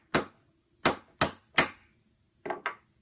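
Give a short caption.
Hammer striking a pin punch, driving the solid extractor retaining pin out of a Marlin 1894 rifle bolt that rests on a punch block.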